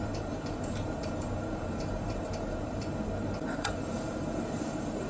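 Steady low room hum with faint, frequent ticking, and one sharp click about three and a half seconds in.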